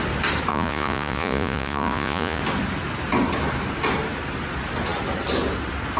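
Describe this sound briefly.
A 2.5-ton hydraulic floor jack being pumped by its long handle.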